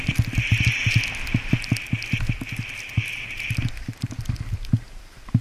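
Skis sliding through deep powder snow, heard from a camera on the skier. There is a steady hiss with irregular low thumps and knocks, and the hiss fades out about three and a half seconds in.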